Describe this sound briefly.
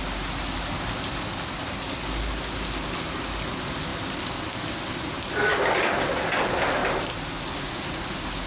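Steady rain falling.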